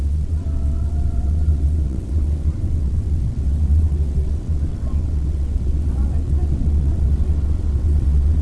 Sitting in the meadow with microphone facing north-east with tram line on the right and park on the left.
Recorder: Tascam DR-05